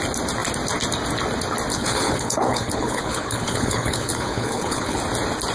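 A long-haired cat eating from a plate: wet chewing and licking, heard as many small crackly clicks and smacks. One brief louder sound comes about two and a half seconds in.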